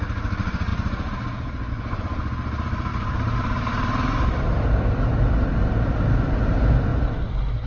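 Kawasaki KLR650 motorcycle's single-cylinder engine running steadily as the bike rides along, a low pulsing thump, growing a little louder about halfway through.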